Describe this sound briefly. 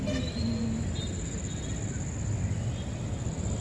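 Steady outdoor background noise.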